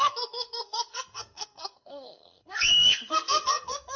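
A child laughing hard in two bouts, each opening with a high squeal and running on in quick 'ha-ha-ha' pulses, with a short break about halfway through.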